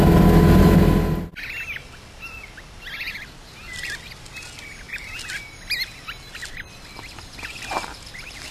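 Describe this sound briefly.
Mini excavator's diesel engine running loudly, heard from inside the cab.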